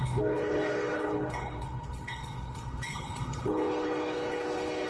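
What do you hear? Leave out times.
Approaching freight train led by GE AC4400CW diesel locomotives, the engines running with a steady rumble.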